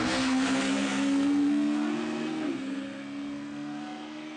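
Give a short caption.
Race car engine at full throttle on a hill climb. It comes in abruptly.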